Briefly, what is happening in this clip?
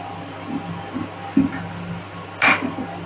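Chef's knife knocking on a wooden cutting board while slicing raw liver: a handful of sharp knocks.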